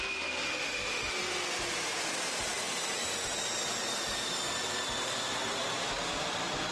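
Loud, steady jet noise from a four-engine Thai Airways airliner passing low overhead. Several engine whines slowly fall in pitch as it moves away.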